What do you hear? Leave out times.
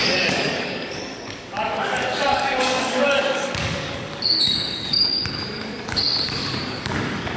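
A basketball bouncing on a hardwood gym floor during a game, with players' voices echoing in the large hall.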